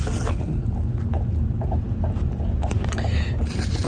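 Bubble-wrap packaging rustling and crinkling now and then as wrapped parts are handled in a cardboard box, over a steady low rumble; the crinkling gets busier near the end.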